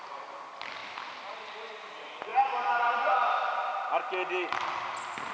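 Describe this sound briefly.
Voices shouting and calling out in an echoing sports hall, with the thuds of a futsal ball kicked and bouncing on the court floor.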